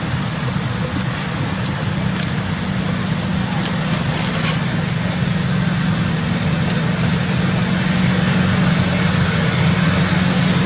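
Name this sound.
vehicle engine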